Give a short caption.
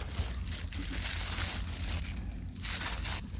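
Thin disposable plastic glove crinkling and rustling as a gloved hand handles cooked rice, in uneven bursts that come and go.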